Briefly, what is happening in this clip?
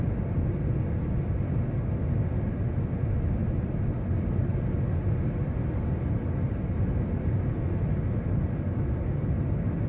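Steady road noise inside a vehicle cruising on a highway: a low, even rumble of tyres, engine and wind heard through the cabin.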